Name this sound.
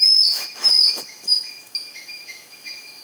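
animal chirps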